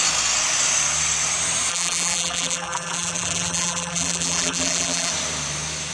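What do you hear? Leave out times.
IC CE 300 school bus engine idling.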